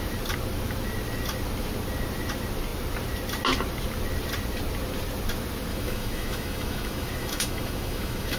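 Small plastic clicks and handling noises from a TV remote's case and rubber keypad being fitted together and pressed, over faint room tone; one sharper click about three and a half seconds in, with a few fainter ticks around it.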